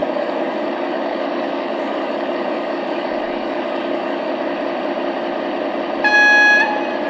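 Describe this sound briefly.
Sound module of a G-scale model DB class 260 diesel shunting locomotive.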